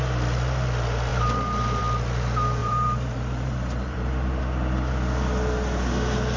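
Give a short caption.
Case 40XT skid steer's four-cylinder diesel engine running steadily.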